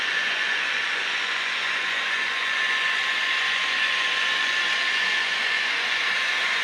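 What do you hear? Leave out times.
Model diesel locomotives running on a layout's track, a steady whirring hum of motors and wheels with faint whining tones.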